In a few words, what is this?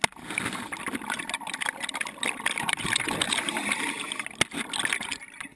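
bubbles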